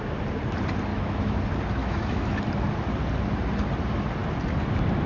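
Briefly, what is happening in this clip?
A steady low hum of a distant motor, with wind buffeting the microphone.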